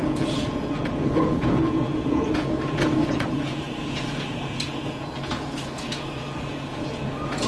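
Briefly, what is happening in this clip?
Tram running along street track, heard from on board: a steady rumble of wheels on the rails and motor hum, with scattered sharp clicks from rail joints and points.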